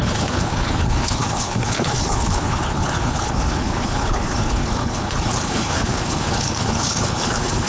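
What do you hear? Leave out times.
Honda 30 hp four-stroke outboard running steadily at trolling speed, a low hum with a few steady tones. Scattered sharp clicks and knocks over it as the caught zander and the lure's treble hooks are handled in the aluminium boat.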